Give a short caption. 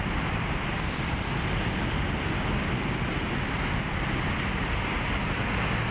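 Heavy road traffic with container tractor-trailers passing close by: diesel engines and tyre noise, loud and steady.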